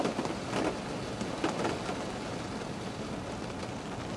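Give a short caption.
Rain falling on a car's roof and glass, heard from inside the cabin.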